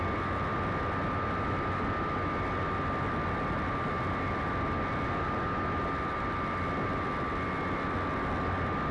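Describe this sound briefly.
Radio-controlled model airplane's motor and propeller running at steady throttle, heard from a camera riding on the plane: one steady high whine over constant airflow rush on the microphone.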